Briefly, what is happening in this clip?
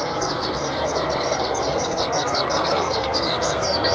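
Small birds chirping rapidly and continuously. Under them.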